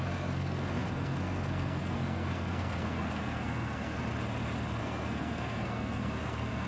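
Light single-engine propeller aircraft's piston engine and propeller running steadily, heard from inside the cabin as a loud, even low hum.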